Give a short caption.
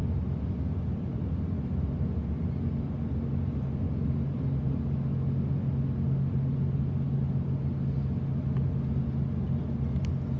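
Sydney Trains Millennium electric train running, heard from inside the passenger car as a steady rumble.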